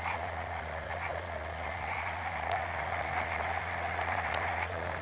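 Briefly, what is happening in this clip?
Quad bike (ATV) engine running steadily while riding, with a constant low drone and scattered clicks and knocks.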